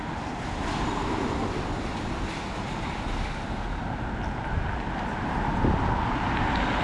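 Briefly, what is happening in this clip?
City street traffic noise: cars passing on a nearby road with a steady low rumble.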